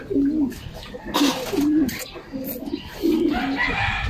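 Doves cooing repeatedly in a string of short low coos, with a brief scuffing noise about a second in.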